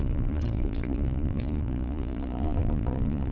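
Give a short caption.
A man chewing a mouthful of macaroni and cheese, with soft wet mouth sounds and small clicks, over a steady low hum.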